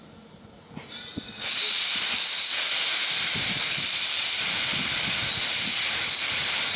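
Quarry Hunslet 0-4-0T steam locomotive moving off with its cylinder drain cocks open, blowing steam: a loud steady hiss with a thin high whistle in it, starting about a second in.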